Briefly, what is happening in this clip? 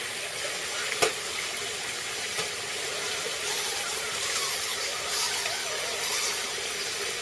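Small stream cascading over rocks, a steady rush of water, with a few sharp knocks.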